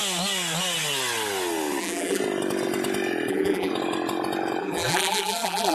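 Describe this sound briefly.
Husqvarna 395XP two-stroke chainsaw cutting through a rubber-tree log, its engine note wavering under load.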